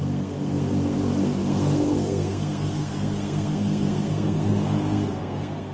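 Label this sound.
engine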